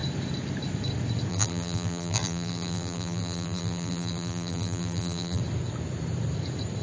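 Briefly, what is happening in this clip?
Insects chirring steadily over a low outdoor rumble.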